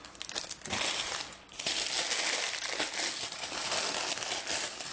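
Clear plastic Lego parts bag crinkling and crackling as it is handled and opened, with a few sharp clicks and a brief lull about one and a half seconds in.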